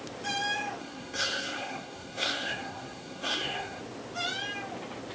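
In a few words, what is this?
kitten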